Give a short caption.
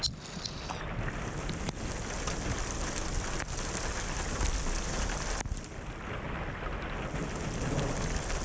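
Thunderstorm.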